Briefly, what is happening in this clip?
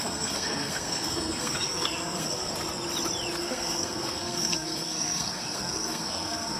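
Insects singing outdoors: a steady, unbroken high-pitched drone.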